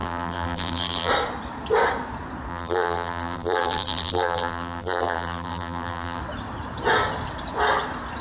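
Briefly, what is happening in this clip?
An animal calling loudly in a run of short calls: six in quick succession.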